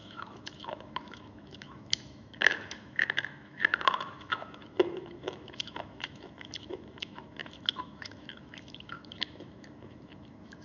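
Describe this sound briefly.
A Balak chaap slate pencil being bitten and chewed: crunchy, sharp snaps and cracks come in irregular bunches, with quieter chewing in between.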